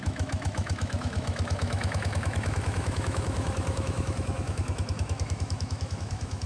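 A small engine running at low speed with an even beat of about ten pulses a second. It grows slightly louder toward the middle and eases off a little near the end.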